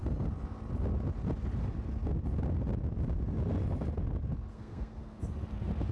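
Motorcycle riding along a road: heavy wind rumble on the microphone, with the engine running steadily underneath. The level drops briefly about four and a half seconds in.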